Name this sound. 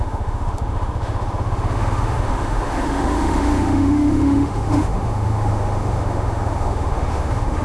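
motorcycle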